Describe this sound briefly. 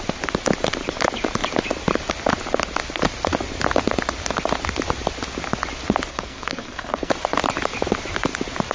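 Rain pattering: a dense, irregular stream of small drop ticks that keeps on without a break.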